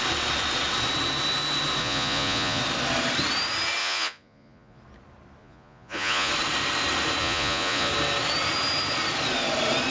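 Milwaukee portable electric drill boring pilot holes through wood: a steady motor whine that stops for about two seconds near the middle and then starts again for a second hole, its pitch shifting near the end of each run.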